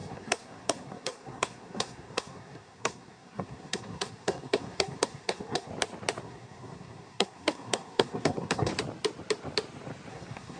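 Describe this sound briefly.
Sheet metal being hammer-formed by hand over an MDF hammer form, its edge struck again and again with a wooden mallet, soft hammers and a caulking tool to roll it over the form's radius.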